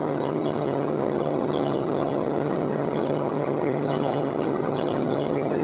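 Steady background din of a room around a model railway layout, with faint high chirps about once a second.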